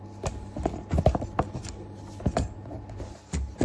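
Handling noise from a hand-held phone being gripped and repositioned: a string of irregular clicks and soft knocks, some with a low thump, loudest a little past a second in.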